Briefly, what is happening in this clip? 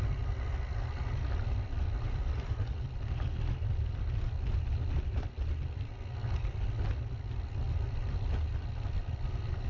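Wind rumbling steadily on the microphone of a camera riding down a dirt single track on a gravel bike, over the hiss of the tyres on dirt and the rattle of the bike on the rough ground.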